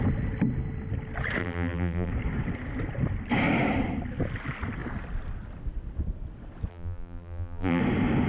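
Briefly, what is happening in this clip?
Wind buffeting a kayak-mounted camera's microphone, with water sloshing and splashing against the kayak's bow as it is paddled into the shallows.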